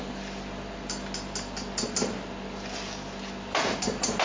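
A scraper working thick chocolate cake batter out of a stainless steel mixing bowl: a quick run of short scrapes, then two sharp metal knocks near the end.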